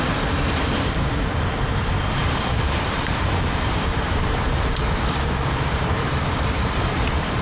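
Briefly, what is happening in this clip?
Wind rumbling on the camera microphone, a steady low rush with a few faint clicks.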